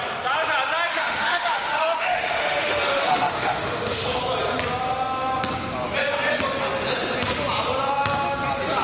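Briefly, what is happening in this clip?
A basketball dribbled and bouncing on a hardwood gym floor during a game, with voices calling out across the court, all echoing in a large sports hall.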